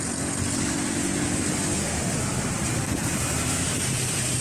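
Street traffic: motor vehicles passing with a steady engine hum. A lower engine note comes in near the end.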